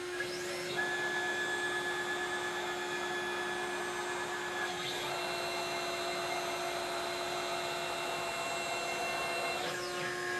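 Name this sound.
CNC router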